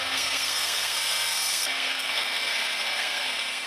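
Machine-driven abrasive wheel grinding a square steel tube: a steady, hissing grind of metal against the wheel, its highest part easing off a little about two seconds in.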